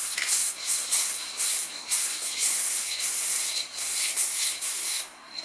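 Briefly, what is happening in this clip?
Aerosol spray paint can spraying white paint in many short hissing bursts, with a faint thin whistle from the nozzle.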